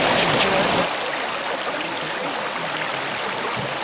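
Yukon River water flowing, a faint, steady rush with no distinct splashes; the low rumble thins out about a second in.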